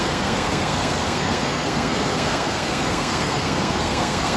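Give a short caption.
Heavy rain falling steadily, a loud even hiss.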